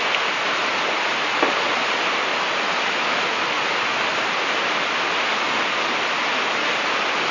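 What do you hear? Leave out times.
Steady rushing of a shallow river running over rocks.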